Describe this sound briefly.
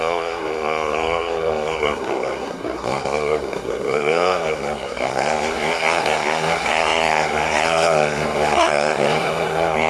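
Gasoline-engined radio-control model airplane flying, its engine note rising and falling in pitch as it swoops and passes.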